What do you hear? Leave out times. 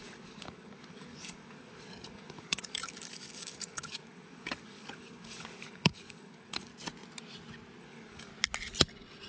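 A steel knife blade scraping and knocking against rock and dry soil.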